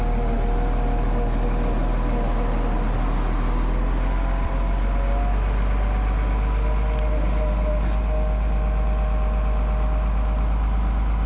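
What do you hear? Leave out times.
Diesel engine of a Volvo G710B motor grader running steadily under load while it grades gravel, a deep rumble with a steady whine over it.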